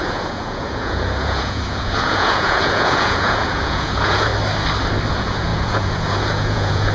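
Steady outdoor noise of wind on the microphone and surf, with a low rumble, swelling for a few seconds about one and a half seconds in.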